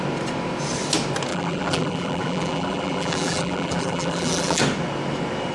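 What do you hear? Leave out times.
Scattered light plastic clicks and taps as hands handle the printer's carriage area and the ink-supply tubing of a continuous ink tank kit, over a steady low hum.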